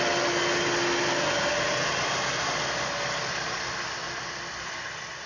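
Diesel engine of a Manitou MRT 1850 rotating telehandler running as the machine drives by, fading steadily from about halfway through as it moves away.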